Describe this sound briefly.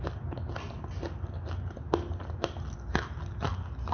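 Close-up crunching and chewing of wet white Turkistan clay paste in the mouth, with sharp irregular crunches scattered through over a steady low hum.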